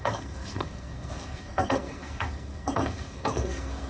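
Wooden spoon clicking and knocking against a pot while stirring and lifting a thick, stretchy Turkish delight mixture cooked to its finished consistency: about seven soft, uneven clicks.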